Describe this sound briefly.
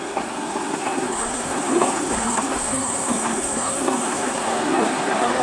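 OSE A.351 class Alsthom diesel locomotive running close by as it moves with a train of wagons, with steady wheel-on-rail noise.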